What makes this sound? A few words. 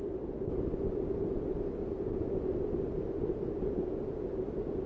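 background noise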